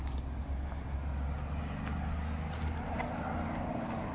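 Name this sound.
road traffic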